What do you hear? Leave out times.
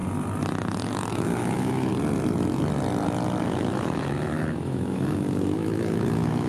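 Several 140cc pit bike engines, small single-cylinder four-strokes, revving hard and overlapping, their pitches rising and falling as the riders race.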